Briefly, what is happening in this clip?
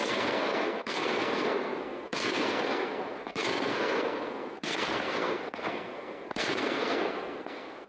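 Fireworks display.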